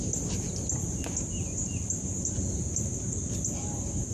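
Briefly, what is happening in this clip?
Outdoor ambience.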